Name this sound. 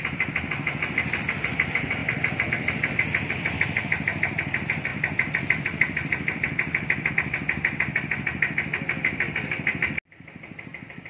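rain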